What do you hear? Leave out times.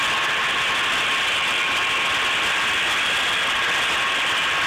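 Snowmobile running at a steady cruising speed, its engine and track making a loud, unchanging noise with no rise or fall in pitch.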